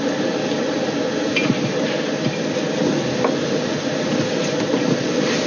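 A steady low hiss and hum with a few faint clicks and one sharper tap about three seconds in.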